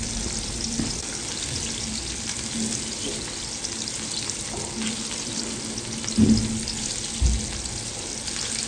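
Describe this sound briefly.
Cottage-cheese dough balls frying in shallow oil in a skillet, an even sizzle with fine crackles.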